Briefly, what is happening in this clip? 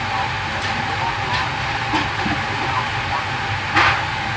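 Handling noise while working on a sneaker at a table.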